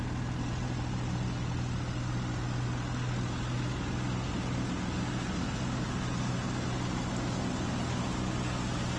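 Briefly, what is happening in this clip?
Turbocharged diesel engine of a New Holland 3630 tractor running steadily at a constant speed, a loud, even drone with a strong low hum.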